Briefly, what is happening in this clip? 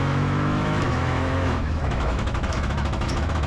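Opel Corsa Rally4's turbocharged three-cylinder engine pulling hard through the gears, heard from inside the cabin.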